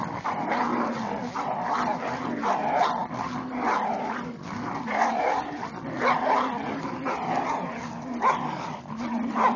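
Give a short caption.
Small fluffy dogs growling at each other in a scuffle: continuous, rising-and-falling growls with a few yips.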